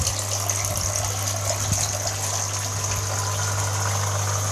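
Inflatable hot tub's pump unit running: a steady low hum with water trickling and washing through it.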